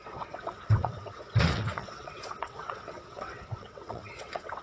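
Thick rice and urad dal mixture simmering in an aluminium pot, with scattered small pops and ticks, and two loud thumps about one and one and a half seconds in.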